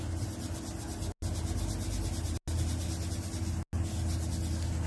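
A steady low hum with a faint hiss above it, broken by short total dropouts about every second and a quarter.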